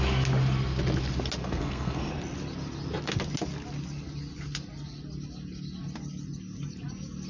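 Street traffic: a low motor engine hum, loudest at the start and fading, with a few sharp clicks.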